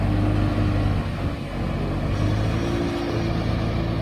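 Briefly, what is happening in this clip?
Turbocharged Scion FR-S's flat-four engine running at low revs as the car pulls away, its pitch rising and falling with the throttle.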